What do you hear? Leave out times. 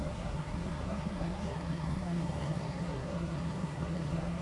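Car ferry's MWM marine diesel engine running steadily, a constant low hum heard inside the wheelhouse.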